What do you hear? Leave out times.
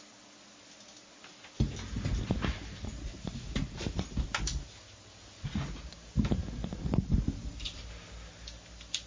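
Cardboard hobby boxes of trading cards being handled and torn open by hand: rustling and scraping of cardboard and wrapper.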